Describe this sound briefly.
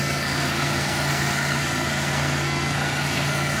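Engine-driven thawing equipment running steadily: the hot-water pressure washer and vacuum tank system powering the ThawHead.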